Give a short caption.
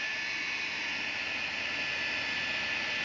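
Converted GE J79 turbojet running at steady power: a rush of air with several steady high compressor whine tones.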